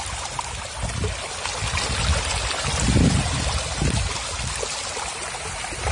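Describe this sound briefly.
Hybrid magur catfish thrashing at the pond surface in a feeding frenzy: a constant churning splash of water.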